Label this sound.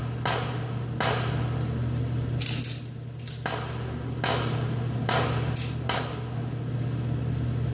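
pistol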